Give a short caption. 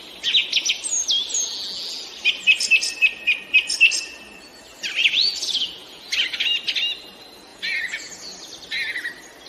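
Songbirds chirping and singing: short whistled phrases, quick rising and falling notes and rapid trills, coming in bursts with brief pauses between.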